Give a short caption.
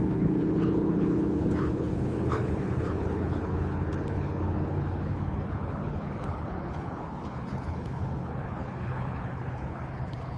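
Road traffic.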